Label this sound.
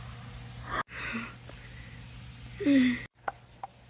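human voice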